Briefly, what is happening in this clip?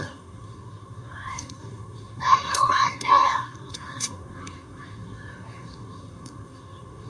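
Children's voices calling out in the background.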